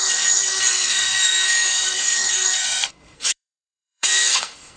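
Wire-feed welder arc welding a steel exhaust header pipe: a steady hiss for about three seconds that cuts off, then a brief second burst of the same sound after a short break.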